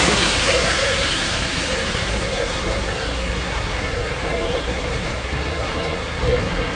Innstraße, Innsbruck, Österreich - Morgenstimmung vor dem Haus mit Regen
vogelweide, waltherpark, st. Nikolaus, mariahilf, innsbruck, stadtpotentiale 2017, bird lab, mapping waltherpark realities, kulturverein vogelweide, morgenstimmung vogelgezwitscher, autos auf nasser fahrbahn
Innsbruck, Austria